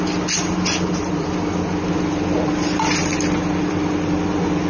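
A few light clinks and taps from a small steel plate being handled, about half a second and a second in and again around three seconds in, over a steady low hum.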